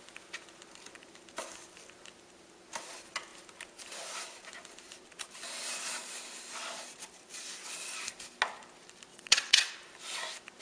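Hands pulling the round cloth grille off a Polk Audio PSW202 subwoofer cabinet: rubbing and scraping against the cabinet, then sharp pops about nine and a half seconds in as the grille comes free of its mounting sockets.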